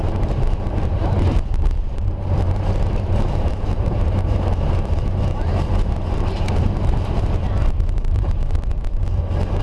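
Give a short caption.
Interior sound of a Scania OmniCity single-deck bus on the move: a steady low engine rumble with road and body noise in the passenger saloon.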